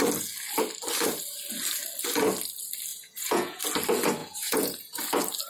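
Wooden spatula stirring boiled potatoes and spice paste in a metal kadai: repeated wet, squelching scrapes against the pan, about two strokes a second.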